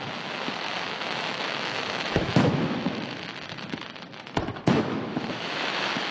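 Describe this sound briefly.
A 418-shot firework compound cake firing.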